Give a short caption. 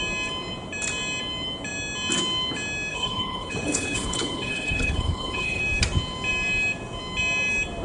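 Level crossing warning alarm sounding a repeating two-tone warble while the crossing lights flash, with a few short knocks.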